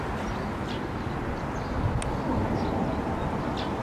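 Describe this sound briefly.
Outdoor ambience.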